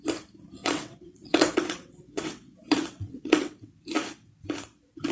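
A person chewing a mouthful of carrot close to the microphone, with evenly paced crunches about twice a second.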